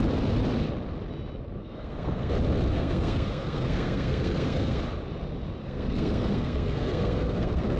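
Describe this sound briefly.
Airflow buffeting the microphone of a camera on a hang glider in flight.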